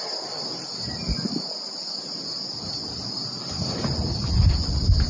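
Steady high-pitched chorus of insects in the pasture grass, with a few soft low thumps about two-thirds of the way in.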